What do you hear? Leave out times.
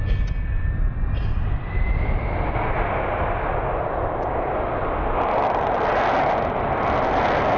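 McDonnell Douglas RF-4E Phantom II's twin General Electric J79 turbojets running with a steady high whine.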